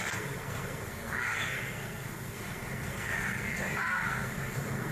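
Crows cawing: a few separate caws a second or two apart, the loudest about four seconds in, over a steady low hum.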